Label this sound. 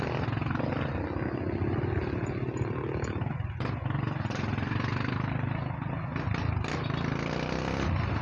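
motorcycle engine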